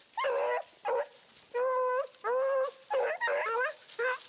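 Rabbit hound baying in a string of about seven short, pitched calls, some held level and some rising and falling: a hound giving tongue while running a rabbit's scent.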